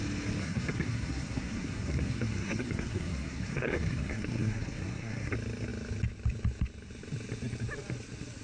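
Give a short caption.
Kawasaki KLR dual-sport motorcycle's single-cylinder four-stroke engine running steadily while riding, heard close up from the bike.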